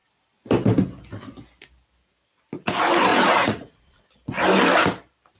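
A shrink-wrapped cardboard box being handled on a table: a knock as it is set down, then two rasping sounds, about a second long each, as it is slid and handled, and another knock near the end.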